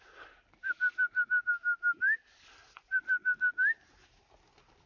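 A pigeon keeper whistling two quick runs of short, even notes, about seven a second, each run ending in a rising note, calling his young pigeons down to the loft.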